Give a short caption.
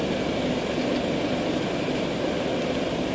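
Steady low rumble inside a car moving slowly in queued traffic, its engine running.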